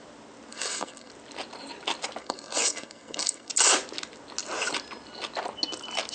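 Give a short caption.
Close-miked chewing of spicy stir-fried ramen noodles topped with seasoned bracken fern: irregular wet mouth clicks and smacks.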